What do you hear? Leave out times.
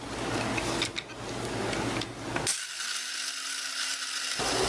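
Coffee beans rattling and the lid clicking on an electric blade coffee grinder.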